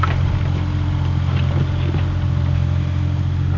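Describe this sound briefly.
Compact excavator's engine running steadily under working load, with scattered knocks and scrapes as the bucket digs and drops dirt and stones.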